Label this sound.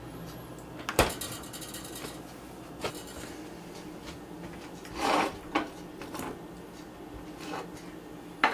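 kitchen dishes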